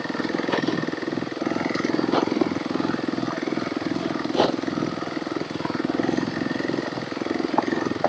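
Quad ATV engines running steadily at low speed while the quads crawl over a rocky trail, with a few scattered sharp knocks.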